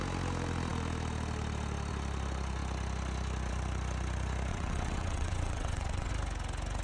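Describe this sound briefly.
Massey Ferguson 246 tractor's three-cylinder diesel engine running as it works through loose, dug soil. Its pitch sinks.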